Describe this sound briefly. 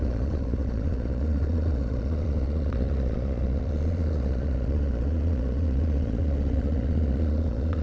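Harley-Davidson motorcycle's V-twin engine running at a steady highway cruise, with constant wind noise over it.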